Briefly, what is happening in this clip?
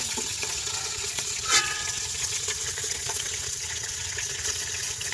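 Hot cooking oil sizzling steadily in a large metal pot where fish is being fried.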